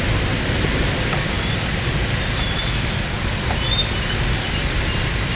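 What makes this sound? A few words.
traffic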